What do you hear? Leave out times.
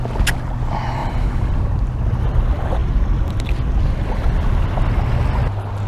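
Distant motorboat engine droning steadily.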